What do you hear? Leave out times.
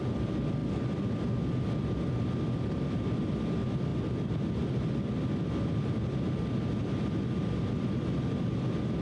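Steady cabin noise inside an Embraer E170 airliner in flight: the drone of its two GE CF34 turbofan engines and rushing airflow, deepest in the low range.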